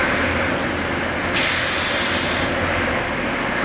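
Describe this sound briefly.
A train passing close by: a continuous rolling rumble of wheels on rails.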